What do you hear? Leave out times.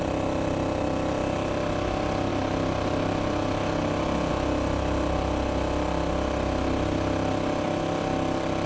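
Small outboard motor on a trimaran kayak running steadily, pushing the kayak along.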